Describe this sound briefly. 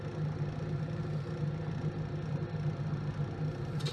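Wood lathe running with a steady hum while a hand-held turning tool cuts the spinning block, the cutting noise coming and going in rough, scraping stretches. One sharp click stands out late on.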